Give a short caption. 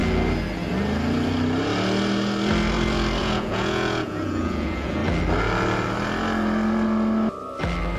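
Off-road competition truck's engine revving hard in repeated bursts, its pitch climbing and falling again and again.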